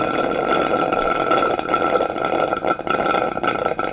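Continuous slurping through a straw from a plastic cup of iced drink, a steady rasp of air and liquid that keeps on without a break.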